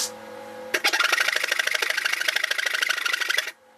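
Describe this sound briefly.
A dovetail saw, a fine-toothed back saw, cutting into a wooden board with quick short strokes. There are four spells of sawing, the last one brief, with short pauses between them.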